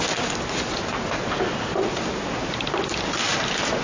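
Comic books being handled and drawn out of a cardboard box: scattered light taps and rustling, with a slightly longer rustle about three and a half seconds in.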